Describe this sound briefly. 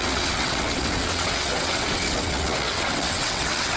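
Scrap-yard material handler's engine running steadily while its orange-peel grapple loads scrap metal into an open-top trailer, with repeated clanks and crashes of metal throughout.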